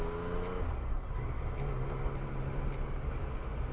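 Yamaha Tracer 900's three-cylinder engine running as the motorcycle rides off, its pitch rising slightly for about the first second. Then it changes abruptly to a steady low engine drone under wind and road noise.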